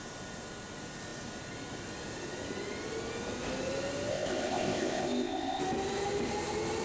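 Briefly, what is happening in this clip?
Chichibu Railway 7500 series electric train (ex-Tokyu 8090 series) pulling away and accelerating.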